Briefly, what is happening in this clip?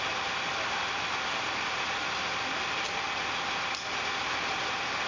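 Fire engine running at idle close by: a steady engine drone with a constant high whine over it.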